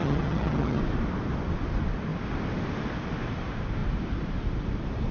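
Surf from a rough sea washing onto the beach, with wind noise on the microphone.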